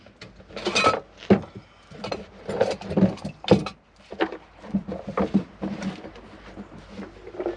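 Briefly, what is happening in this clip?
Handling noises of a small brass camping stove and its leather pouch: irregular clicks, knocks and rubs of metal and leather as the stove is drawn out and set down on wooden boards.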